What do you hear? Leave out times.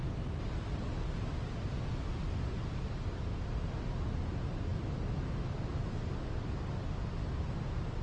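Steady, loud roar of Niagara Falls: an even rush of falling water with no breaks.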